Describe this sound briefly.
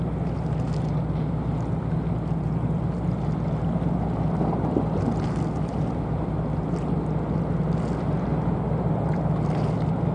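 Steady low drone of a container ship's diesel engine carried across the water, over a rushing haze of wind and water.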